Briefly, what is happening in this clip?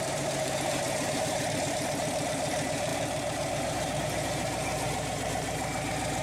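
Twin-turbo 5.2 L Magnum V8 with a big cam running on its first startup, with a choppy, loping idle.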